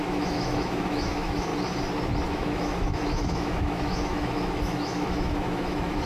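A small bird chirping in the background: short high chirps in quick runs of about three a second, over a steady low hum.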